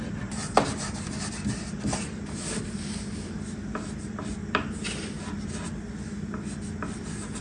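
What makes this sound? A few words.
touch-up marker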